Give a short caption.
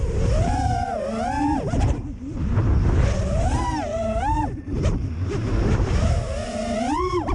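Boldclash 2306 2700kv brushless motors and propellers of a 5-inch FPV racing quad whining in flight, the pitch rising and falling again and again with each throttle punch. Heavy wind rush on the onboard camera's microphone runs underneath.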